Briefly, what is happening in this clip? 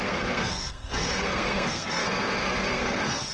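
RC model boat's electric drive motor running under throttle with a steady, many-toned whine. It cuts out briefly several times as the throttle is eased off.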